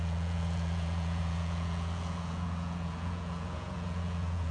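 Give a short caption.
Bobcat S130 skid-steer loader's diesel engine running steadily as it works snow.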